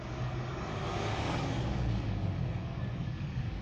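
Background road traffic: a vehicle's noise swells and fades about one to two seconds in, over a steady low hum.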